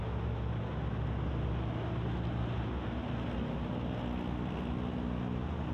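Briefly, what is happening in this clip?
Steady noise of traffic on a multi-lane expressway.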